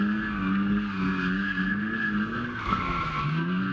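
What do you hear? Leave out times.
BMW E36 drifting, heard from inside the cabin: the engine revs up and down again and again as the throttle is worked, while the rear tyres squeal steadily through the slide.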